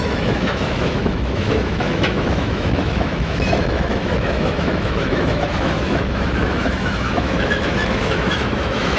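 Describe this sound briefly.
Freight train of covered hopper cars rolling past, wheels clicking over the rail joints in a steady rumble.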